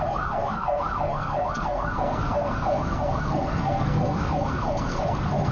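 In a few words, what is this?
siren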